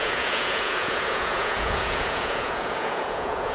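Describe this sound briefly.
Boeing 737-500's twin CFM56-3 turbofan engines at takeoff power during the takeoff roll: a loud, steady jet roar.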